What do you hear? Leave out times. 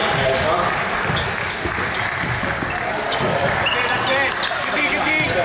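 A basketball bouncing on a wooden gym floor as it is dribbled during play, among the overlapping voices of players and onlookers echoing in a large hall.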